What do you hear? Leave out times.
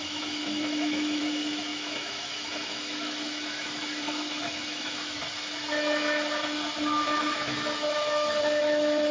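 CNC router spindle running with a large profile bit cutting moulding grooves into a wooden panel: a steady high whine over the hiss of the cut.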